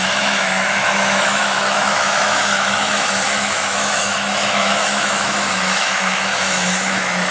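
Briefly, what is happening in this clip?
Heavy super stock pulling tractor's turbocharged diesel engine running flat out as it drags the weight sled down the track. A loud, steady engine note holds one pitch throughout, with a dense hiss-like roar of exhaust and turbo over it.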